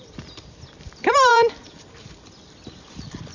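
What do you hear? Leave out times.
A dog whining in short, rising, high-pitched calls, about six of them spread over the stretch.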